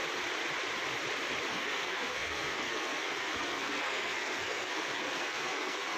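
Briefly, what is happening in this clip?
Mountain stream and small waterfall cascading over boulders.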